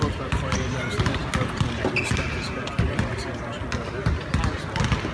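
Basketballs bouncing on a court, many quick thumps several times a second, under a murmur of background voices.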